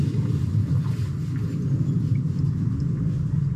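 Wastewater running through a just-unblocked manhole channel, a steady low rumble.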